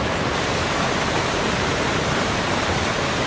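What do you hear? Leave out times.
Water splashing steadily as many thin trickles and drips fall from a mossy rock overhang onto stones, an even hiss with no breaks.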